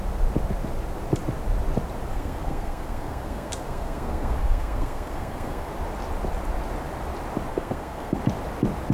woodpecker's morse in wintery swamp
Lithuania, 25 February 2013